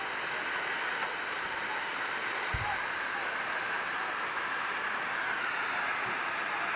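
Steady rushing noise of a large blaze burning through wooden shanty houses, with a single low thump about two and a half seconds in.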